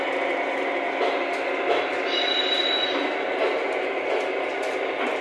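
Lionel O-gauge freight sound cars playing recorded freight-car rolling sounds through their onboard speakers as the train runs: a steady rolling noise with faint clicks, and a brief high squeal about two seconds in.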